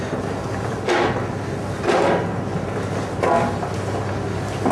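Four sharp knocks with a short ring, irregularly spaced about a second or so apart, as handfuls of diced carrot are scraped off a plastic cutting board and dropped into a stainless steel tray.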